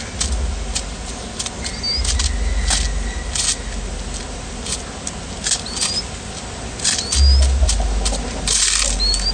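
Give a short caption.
Ground dove pecking at cornmeal grits and bread on newspaper: irregular sharp taps of the beak on the paper.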